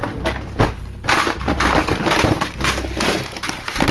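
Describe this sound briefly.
Plastic blister packaging crinkling and crackling, with objects knocking about as it is rummaged through.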